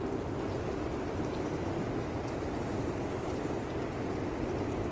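A steady, even hiss of background noise with no breaks or distinct events.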